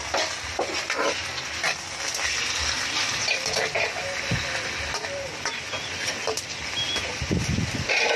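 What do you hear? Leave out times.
Bird meat sizzling as it fries in oil in a wok, while a metal spatula stirs it, scraping and clinking against the pan over and over.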